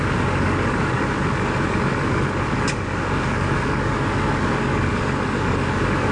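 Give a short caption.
International Harvester 350 Utility tractor's gasoline engine idling steadily.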